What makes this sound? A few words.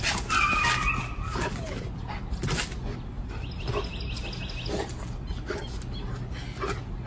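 dog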